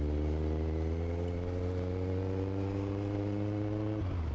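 Kawasaki Z1000 inline-four engine under load while riding, its note rising steadily for about four seconds, then dropping sharply about four seconds in before pulling again.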